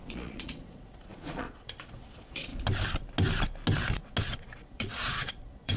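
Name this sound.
handling noise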